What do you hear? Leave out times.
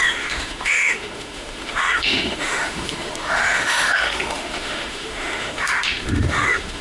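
House crows cawing: many short, harsh caws from several birds, repeated at irregular intervals.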